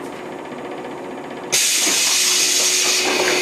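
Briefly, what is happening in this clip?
115 series electric train's compressed-air system.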